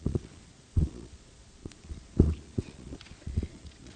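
A few faint, low thumps at irregular intervals over a quiet room background.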